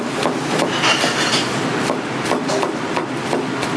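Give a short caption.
Busy restaurant kitchen work.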